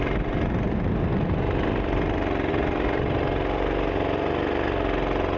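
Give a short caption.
Poulan Pro 24-inch 208cc two-stage snow thrower with a Briggs & Stratton single-cylinder engine, running steadily under load as it clears and throws snow.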